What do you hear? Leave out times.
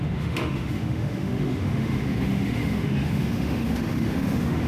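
Street traffic: a motor vehicle's engine running close by over a steady low rumble of road noise.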